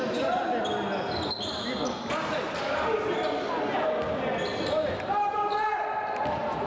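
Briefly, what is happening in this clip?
Basketball being dribbled and played on a hard gym floor, with shouting voices echoing in a large hall.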